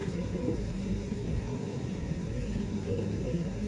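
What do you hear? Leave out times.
Metal spatulas clinking and scraping on a teppanyaki griddle.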